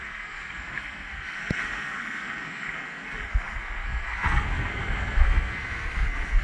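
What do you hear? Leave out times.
Sea waves washing against a rocky shore in a steady hiss.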